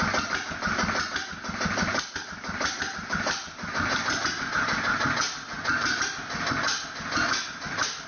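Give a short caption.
1922–23 H.V. McKay Sunshine 5 hp two-stroke stationary engine running steadily, a fast, even train of exhaust beats.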